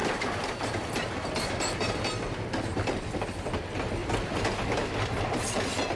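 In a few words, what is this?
steam train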